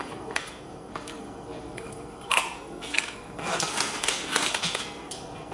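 Crunchy pretzel sticks dipped in cinnamon honey being bitten and chewed: a sharp crunch about two and a half seconds in, then a run of crisp crunches.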